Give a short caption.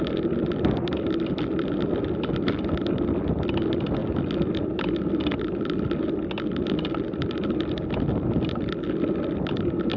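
Road bike climbing slowly over rough asphalt, picked up by a camera mounted on the bike: a steady rumble of the tyres on the road with many small rattling ticks.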